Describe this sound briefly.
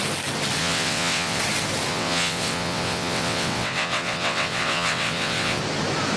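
Steady hiss of a wood fire in a fire pit under cooking sounds.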